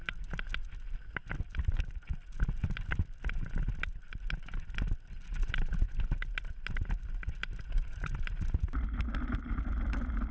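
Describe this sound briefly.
Mountain bike descending a rough dirt and rock trail, heard on a body-mounted action camera. Wind buffets the microphone and the tyres rumble over the ground, with frequent knocks and rattles as the bike hits bumps.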